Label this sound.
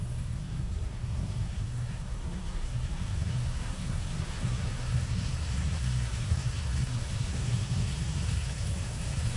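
rumble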